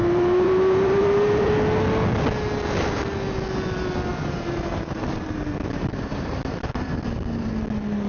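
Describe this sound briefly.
2007 Yamaha R6 inline-four running through a Leo Vince aftermarket exhaust.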